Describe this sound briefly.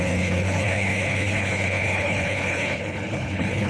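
Diesel engines of a hydraulic excavator and a dump truck running steadily.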